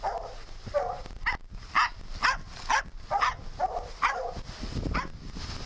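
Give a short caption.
A group of dogs barking over and over, with higher yips mixed in and several voices overlapping.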